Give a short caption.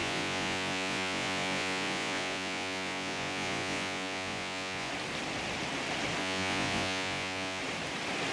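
Heavy downpour: rain pouring steadily onto leaves, plant pots and a flooded paved yard, a continuous hiss of splashing water.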